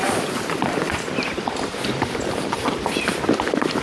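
Horse's hooves striking a stony dirt trail under a rider: irregular clip-clop, several strikes a second, with a run of louder strikes near the end.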